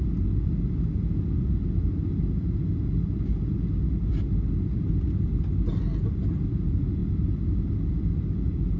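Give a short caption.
Cabin noise of a Southwest Airlines Boeing 737 on final approach: a steady low rumble of engines and airflow.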